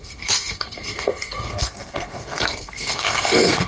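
A cardboard eyeshadow-palette carton being opened by hand: a few faint separate clicks and scrapes of the box, then a longer rustle building up near the end as the plastic-wrapped palette comes out.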